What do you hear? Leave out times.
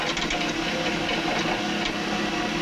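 Steady mechanical running noise: a low hum with hiss and many scattered small clicks.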